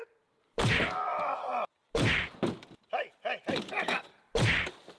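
Three heavy whacks about a second and a half apart, each with a short ringing tail, with brief groan-like vocal sounds between them.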